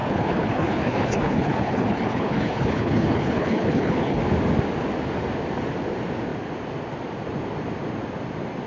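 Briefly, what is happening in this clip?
Steady wash of rough sea and surf, with wind.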